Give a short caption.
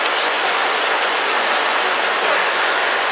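Pool balls rolling over the cloth after a shot.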